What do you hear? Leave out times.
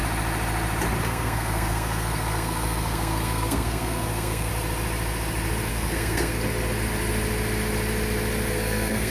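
Diesel engines of a concrete mixer truck and a concrete pump running steadily.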